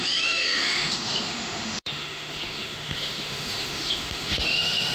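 A cat meowing twice, once at the start and again near the end, each call short and arched in pitch. Small birds chirp throughout.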